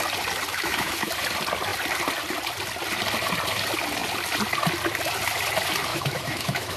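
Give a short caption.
Water pouring steadily from a pipe spout and splashing into a plastic basin and a shallow muddy pool.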